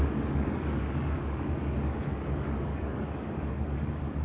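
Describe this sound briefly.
Embraer Phenom 300 business jet's twin turbofan engines during the landing roll-out: a steady jet rumble and rush, loudest just after touchdown.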